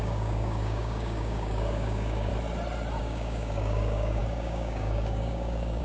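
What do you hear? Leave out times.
Heavy diesel engine of a JCB 3DX backhoe loader running steadily, a constant low drone with small rises and dips in level.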